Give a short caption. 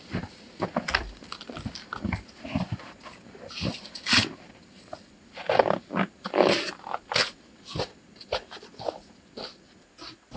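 Scattered crunching and knocking: footsteps in deep snow and handling of the wooden plank doors over a dugout entrance.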